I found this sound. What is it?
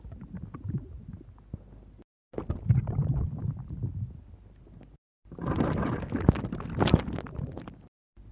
Water and bubbles pressuring through tube
Water being pushed back and forth through a tube interacting with air bubbles to make weird sounds.
For the geeks:
pipe, gurgle, drain, bubbling, thick, stream, water, blood, bubbles, flow, fluid, liquid, tube, gargling, pressure, air